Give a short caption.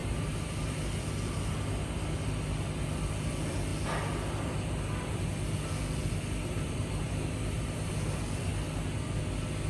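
TIG welding on stainless steel pipe: the arc burns steadily with a continuous hiss over a low, even machine hum.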